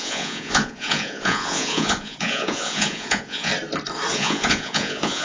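Fine oiled hone of a Lansky guided-rod knife sharpener scraping in short strokes down and across a clamped knife edge, two or three scrapes a second.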